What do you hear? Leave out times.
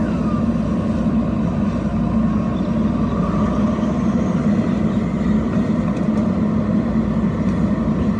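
JCB 3DX backhoe loader's four-cylinder diesel engine running steadily at constant speed while the backhoe digs soil.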